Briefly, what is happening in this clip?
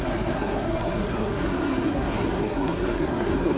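Scania OmniCity bus heard from inside the saloon.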